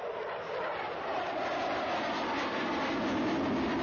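F-15C Eagle's twin Pratt & Whitney F100 turbofans in afterburner during a close pass. The jet noise swells to its loudest near the end and sinks in pitch as the fighter goes by.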